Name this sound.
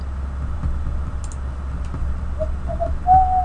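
whistling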